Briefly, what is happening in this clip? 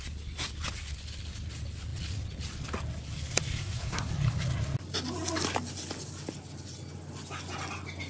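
A steel trowel spreading, scraping and patting wet cement mortar, with many short scrapes and taps, and trowelfuls scooped from a plastic basin.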